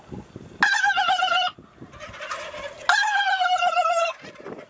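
Wild turkey tom gobbling twice, each gobble a loud rattling call that drops slightly in pitch, the second starting about two seconds after the first ends.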